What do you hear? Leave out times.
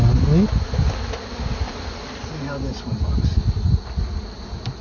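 Russian honey bees buzzing around an open hive while comb frames are lifted and handled, with uneven low rumbles and bumps from the handling.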